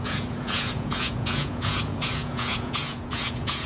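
Aerosol can of vegetable oil cooking spray hissing in short, quick bursts, about three a second, as oil is sprayed onto the inside of an offset smoker's steel door to season it.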